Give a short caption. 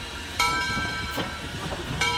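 Southern Railway 630, a 2-8-0 Consolidation steam locomotive, chuffing slowly.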